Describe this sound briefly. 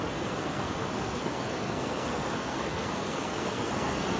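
Ocean surf breaking and washing up the shore in a steady rush.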